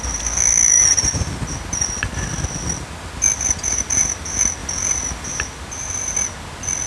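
Insects trilling outdoors: a faint, high-pitched, cricket-like trill repeating in short pulses about twice a second.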